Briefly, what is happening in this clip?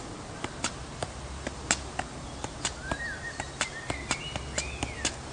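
A football being juggled with the feet.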